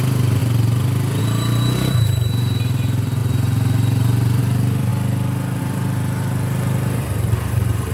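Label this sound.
motorcycle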